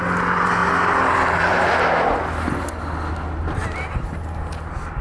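A motor vehicle passing nearby: a steady low engine hum, with noise that swells to a peak a little over one and a half seconds in and then fades.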